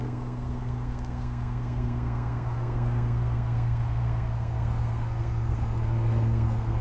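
Voith Maxima diesel-hydraulic locomotive approaching, its steady low engine drone growing slowly louder. Wind rumbles on the microphone.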